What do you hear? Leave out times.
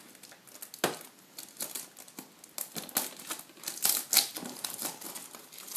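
Plastic shrink-wrap being picked at and peeled off a Blu-ray case: faint, irregular crinkling and crackling of the film, with the odd tearing sound.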